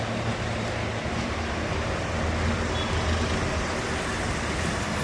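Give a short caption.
Duewag tram passing close by.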